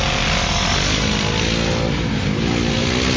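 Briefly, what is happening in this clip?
ATV engines revving up and down as the quads are driven through mud, the pitch rising and falling again and again.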